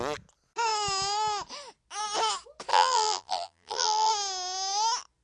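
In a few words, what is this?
dog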